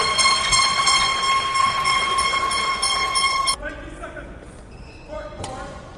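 A loud, steady, high-pitched horn-like tone held on one note, cutting off suddenly about four seconds in. After it come short squeaks and a sharp knock in a large hall.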